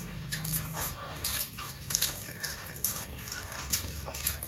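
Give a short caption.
Close-up eating sounds: chewing and biting, with many short soft clicks scattered through, as rice and curry are eaten by hand.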